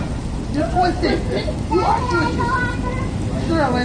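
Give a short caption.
Indistinct, fairly high-pitched voices talking and calling in short phrases over a steady hiss of running and splashing pool water.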